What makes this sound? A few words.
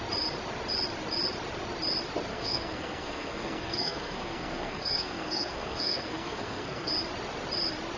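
cricket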